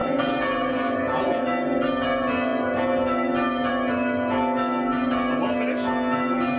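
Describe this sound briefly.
A light ring of five church bells, tenor of about 8 cwt in A, being change-rung: the bells strike in steady rapid succession, their tones ringing on over one another. Heard from the ringing chamber below the bells.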